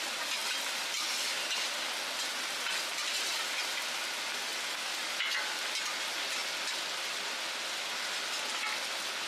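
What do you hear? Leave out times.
Taiwanese oyster omelettes (egg, oysters and bean sprouts) sizzling steadily in oil on a flat griddle.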